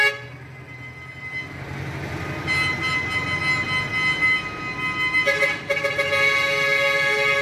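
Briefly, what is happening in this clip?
Truck horns honking as trucks pass.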